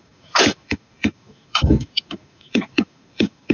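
Stylus strokes on a pen tablet as letters are written: a string of about a dozen short, irregular clicks and scratches.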